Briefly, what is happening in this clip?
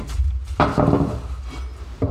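Spokeshave shaving a laminated wooden axe handle held in a vise.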